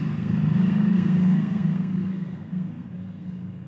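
A low rumble that is loudest about a second in and then fades away.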